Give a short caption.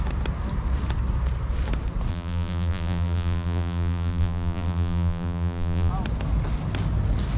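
Footsteps of a person running across grass with wind buffeting the microphone: a steady low rumble broken by many small clicks and rustles.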